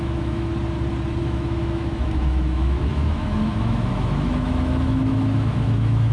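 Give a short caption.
A stationary train's steady hum with a constant tone, heard inside the carriage.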